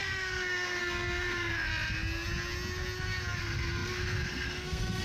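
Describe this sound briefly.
Handheld electric rotary tool running at high speed, its bit working against the steel of a gate frame.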